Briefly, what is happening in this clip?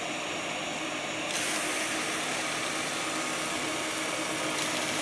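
Roborock S7 robot vacuum running a cleaning cycle.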